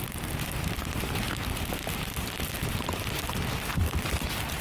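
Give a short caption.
A small camp pot boiling hard over a campfire, a dense bubbling patter, with the fire crackling and popping throughout.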